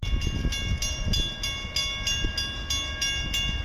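Railroad grade-crossing warning bell ringing rapidly and evenly, about three to four strikes a second, over a low outdoor rumble, as an Amtrak train approaches the station.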